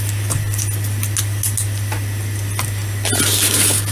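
Small Lego-compatible plastic bricks clicking faintly as they are handled and pressed together: a scattering of light, sharp clicks, with a brief rustle of plastic about three seconds in. A steady low hum sits underneath.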